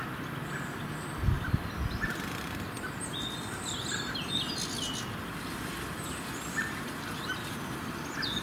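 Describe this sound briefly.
Wild birds calling and chirping.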